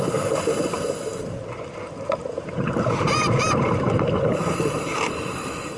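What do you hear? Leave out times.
Scuba diver's regulator breathing recorded underwater.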